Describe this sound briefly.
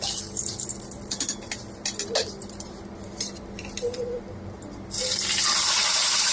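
Hot cooking oil sizzling and crackling in a wok as whole fish fry.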